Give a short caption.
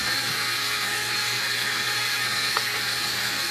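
Lego Technic gear train with two differentials, driven by an electric motor: a steady whir of the motor and meshing plastic gears, with an occasional faint click.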